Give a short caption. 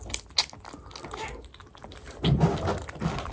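Kittens eating from foil trays.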